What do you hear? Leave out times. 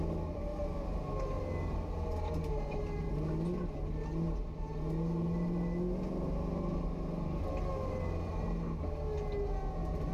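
Engine of a 1972 Chevrolet Nova Pro Touring car, heard from inside the cabin during a hard autocross run. The revs climb and drop again and again as the car accelerates, slows and shifts through the course.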